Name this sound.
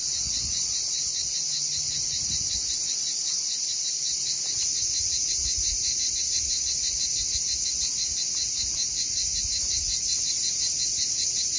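insects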